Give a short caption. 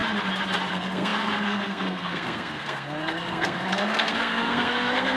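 Ford Fiesta R2 rally car's 1.6-litre four-cylinder engine running hard at high revs, heard from inside the cabin.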